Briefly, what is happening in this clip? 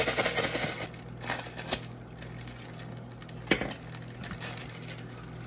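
Kitchen prep handling noise on a countertop.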